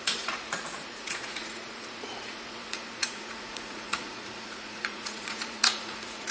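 Irregular small clicks and taps, a few a second, of a replacement daughterboard and its connector being seated by hand into a netbook's plastic chassis, over a faint steady low hum.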